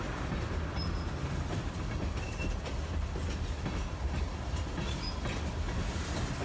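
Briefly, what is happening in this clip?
Freight train tank cars rolling past, their wheels clacking irregularly over the rails over a steady low rumble.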